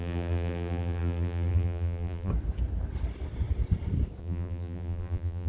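Outdoor street ambience in a town centre: a steady low rumble with faint background noise and a few small clicks.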